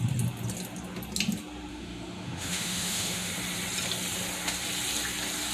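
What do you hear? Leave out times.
Kitchen faucet running into a bowl of small dried fish being rinsed by hand, with water splashing.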